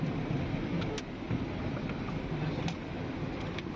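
Steady running noise of a car driving on a muddy dirt track, heard from inside the cabin, with rain hitting the windscreen and a few sharp knocks.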